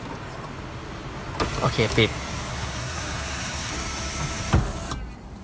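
Power sunroof motor of a Honda Accord e:HEV running for about five seconds, heard from inside the cabin, then stopping with a single thump near the end.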